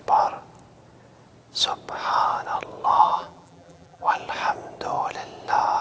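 A man whispering the Arabic tasbihat of the prayer ('subhanallah wal-hamdulillah wa la ilaha illallah wallahu akbar') in three short runs with pauses between them.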